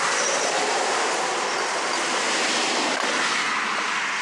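Steady outdoor hiss, with a single sharp click about three seconds in from the cylinder head and gasket being handled on a small Briggs & Stratton flathead engine.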